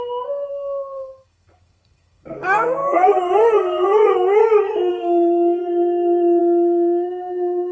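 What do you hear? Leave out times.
Dog howling.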